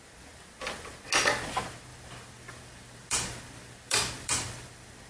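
Sharp clicks and taps of wire leads from a 30-volt supply being touched to the terminals of an LCD panel's backlight lamp: a small click, a loud cluster about a second in, then three more a little later, over a faint low hum. There is no sparking: 30 volts is too little to fire the backlight, which the owner reckons needs an inverter.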